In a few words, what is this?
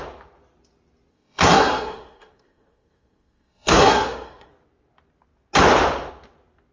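pistol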